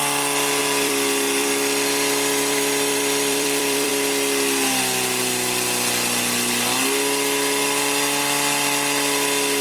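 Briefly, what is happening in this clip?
Portable fire pump engine running hard as it pumps water to two hose lines spraying at targets.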